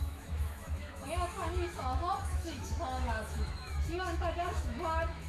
豐年公園, Beitou, Taipei City - Community party
Community party, Sony PCM D50 + Soundman OKM II